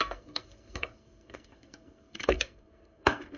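Wooden spoon knocking and scraping against a pot while stirring chopped leeks and potatoes: a few sharp knocks, two louder ones in the second half, then a quick run of light taps near the end.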